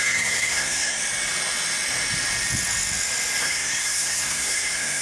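Belt sander running steadily with a high whine while a wooden walking-stick handle is shaped against the abrasive belt.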